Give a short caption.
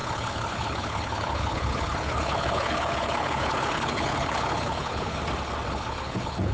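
A 2009 International straight truck's diesel engine idling steadily.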